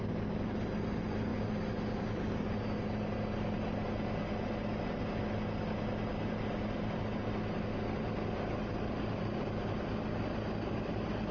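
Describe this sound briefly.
Helicopter in flight, heard from inside the cabin: the steady drone of the rotor and engine, with a constant hum and no change in pitch or level.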